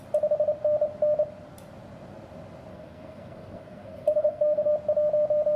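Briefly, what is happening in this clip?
Morse code (CW) from an amateur HF transceiver on the 17-metre band: a single steady tone keyed on and off in fast dots and dashes over a hiss of band static.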